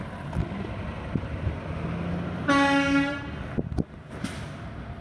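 Garbage truck's horn toots once, a short pitched blast, over the low running of the truck's engine as it pulls away. Two sharp clacks follow about a second after the toot.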